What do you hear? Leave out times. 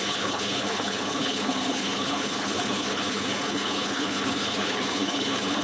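Small hobby metal lathe running steadily while turning a stainless steel bar, a steady motor and gear whine with several fixed tones.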